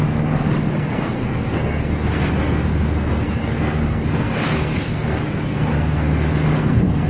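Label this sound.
boat engine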